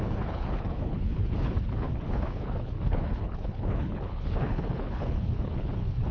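Wind buffeting the microphone of a bicycle-mounted action camera on a downhill ride: a steady rushing noise, heavy in the low end, with irregular gusts.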